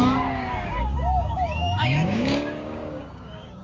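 A car doing a burnout: the engine revs up twice, with wavering tyre squeal in between, the noise dying away near the end.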